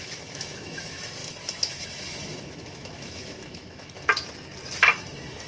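Thin stream of tap water running into a stainless steel sink while plastic-gloved hands rub and rinse an ink-soaked printer part. Near the end, two sharp knocks less than a second apart as the black plastic part hits the sink.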